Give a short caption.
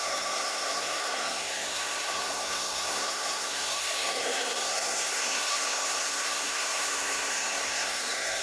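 Hand-held hair dryer running on a steady rush of air, with a thin steady whine from its motor. The sound swells and eases a little as the dryer is moved about.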